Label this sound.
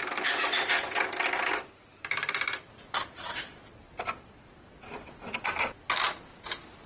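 pouring and handling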